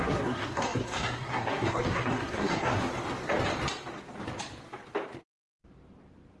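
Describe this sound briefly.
Motorized Lego Technic catapult running in rapid fire.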